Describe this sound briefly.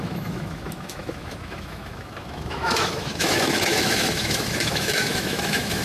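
Farm tractor's diesel engine running as it pulls a disc plough through dry soil, with several sharp clicks and knocks.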